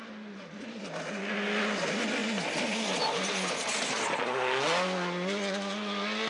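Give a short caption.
Citroën Xsara rally car's engine driven hard at a hairpin: it grows louder as the car approaches, the revs swinging up and down through gear changes and braking, with a rush of tyre and gravel noise at its loudest.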